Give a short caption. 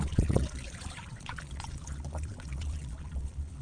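Seawater flowing and gurgling through a narrow channel between rocks, over a steady low rumble.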